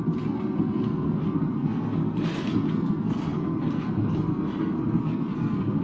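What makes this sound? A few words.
chip bag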